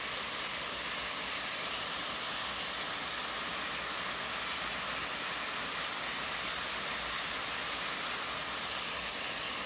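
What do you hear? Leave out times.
Steady rush of a small twin-stream waterfall, about 5 m high, splashing into a rock pool.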